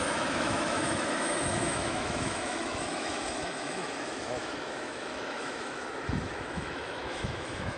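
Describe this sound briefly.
Pahl Taurus two-stage model turbine and five-blade rotor of a 9 ft scale Mi-24 RC helicopter in flight: a steady high turbine whine over rotor noise.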